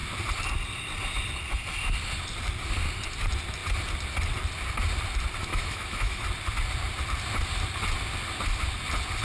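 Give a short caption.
Wind buffeting the microphone of a camera mounted on a windsurf rig, in many irregular low thumps, over a steady hiss of sea water rushing past the board as it sails along.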